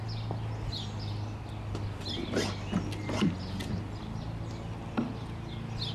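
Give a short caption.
Birds chirping, short high calls scattered throughout, over a steady low hum.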